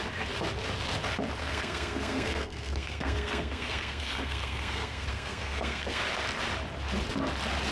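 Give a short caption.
Bubble-wrap plastic packaging crinkling and crackling as it is handled and pulled off a parcel.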